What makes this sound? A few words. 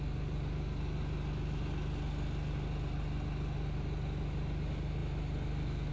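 engine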